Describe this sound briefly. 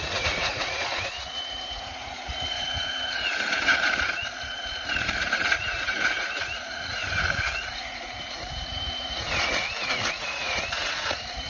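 Handheld electric rotary carving tool grinding the dead wood of a Chinese elm bonsai trunk: a steady high whine whose pitch keeps dipping briefly and recovering as the bit bites into the wood.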